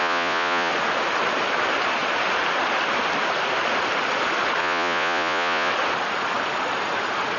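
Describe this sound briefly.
Steady rush of water in a shallow rocky stream, with no distinct calls or knocks.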